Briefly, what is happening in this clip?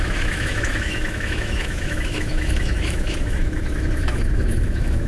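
Safari vehicle's engine idling with a steady low rumble.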